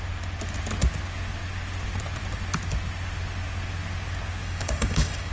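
Typing on a computer keyboard: a few scattered keystrokes, the sharpest about five seconds in, over a low steady hum.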